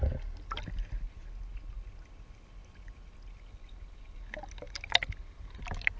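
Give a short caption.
Pond water splashing and sloshing around a camera that is lifted out at the surface and dipped back under.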